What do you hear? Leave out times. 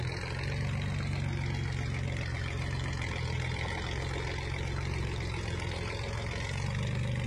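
Chevrolet Blazer's engine running at low revs under load as the truck crawls up a wet rock ledge, the revs rising and falling with a few louder pushes.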